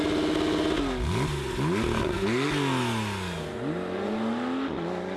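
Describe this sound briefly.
Porsche 991.2 Carrera 4 GTS twin-turbo flat-six revving.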